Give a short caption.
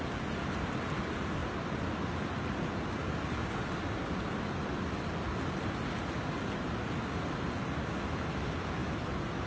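Steady rushing of a fast-flowing, flooded river, an even noise without breaks or changes.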